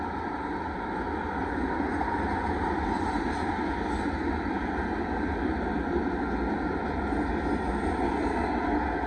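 Freight train cars rolling past close by: a steady, continuous noise of steel wheels running over the rails as tank cars and then autorack cars go by.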